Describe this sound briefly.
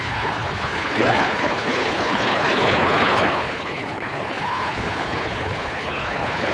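Small waves washing up the beach in a steady hiss of surf, with wind rushing over the microphone.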